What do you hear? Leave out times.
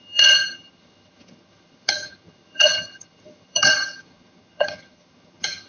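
Metal spoon and fork clinking against a white ceramic bowl while tossing a salad.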